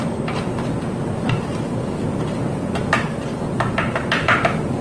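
Light plastic clicks and scraping as a flat card is swept and tapped across a plastic capsule-filling tray, working moringa powder into the capsules. A few faint clicks come first, then a quicker run of sharper clicks about three to four and a half seconds in.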